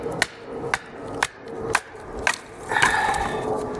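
A wooden baton knocking on the spine of a fixed-blade knife, driving it down through a small wet stick: six sharp strikes about two a second. This is followed about three seconds in by a longer rasping, crackling sound as the wood splits apart.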